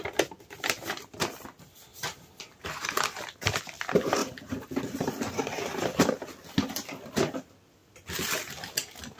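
Paper wrapping and a plastic mailer rustling and crinkling as they are handled and unpacked, with irregular light knocks and brief pauses.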